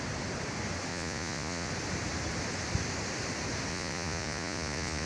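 Chitrakote Falls, a broad waterfall running full with muddy brown water, rushing with a steady, unbroken noise. A single brief thump about three seconds in.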